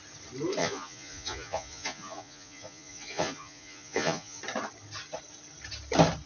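Plastic spatula stirring a thick stew in a metal saucepan, knocking and scraping against the pot in faint, irregular strokes, the loudest one about five and a half seconds in.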